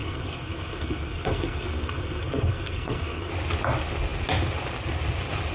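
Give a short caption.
Wooden spatula stirring liver, onion and tomato in a nonstick frying pan over a steady faint sizzle, with irregular sharp knocks and scrapes of the spatula against the pan.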